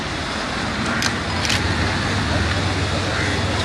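Steady outdoor background noise with a low hum, a little louder in the second half, and a few faint clicks a little over a second in.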